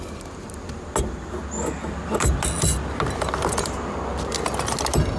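A handful of sharp clicks and knocks with light rattling as hands grip and turn a newly fitted aftermarket steering wheel, the loudest a little before the middle and near the end.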